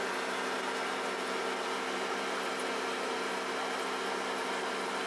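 A steady mechanical hum with several fixed tones over an even hiss, unchanging.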